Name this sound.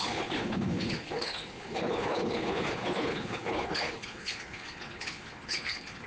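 dishes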